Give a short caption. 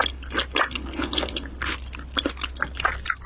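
Close-up chewing and biting of food: irregular wet clicks and soft crunches of a mouth eating, over a steady low hum.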